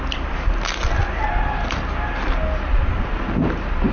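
A rooster crowing once, about a second in, with a couple of sharp clicks of a fork on a plate.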